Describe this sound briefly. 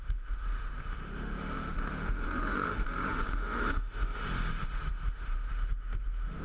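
2013 KTM 450 SX-F single-cylinder four-stroke motocross engine at race pace, its pitch climbing and dropping again and again as the throttle is worked through the gears. Short knocks and rattles come through over the rough track.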